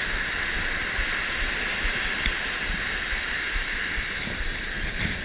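Surf washing on the beach with gusty wind buffeting the camera microphone: a steady hiss over irregular low rumbling thumps.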